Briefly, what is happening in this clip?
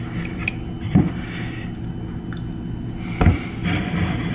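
A metal spoon scraping and knocking against a glass jar of mole paste.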